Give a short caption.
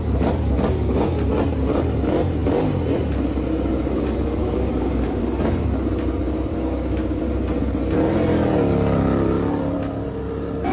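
Ducati Desmosedici MotoGP bike's V4 engine running at the pit box with a rapid pulsing beat.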